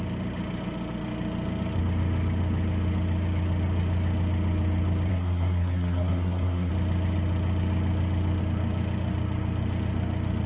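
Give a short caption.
A narrowboat's diesel engine running steadily while under way.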